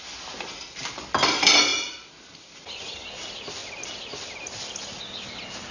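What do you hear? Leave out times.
Dishes and cutlery clinking and knocking on a breakfast table.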